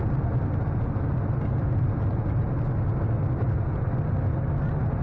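John Deere S780 combine's diesel engine running steadily, a loud, even low drone.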